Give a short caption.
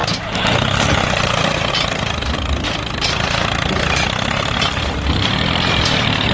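Tractor engine running steadily.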